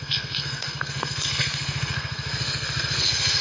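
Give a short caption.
A small engine running steadily as a faint, even low throb.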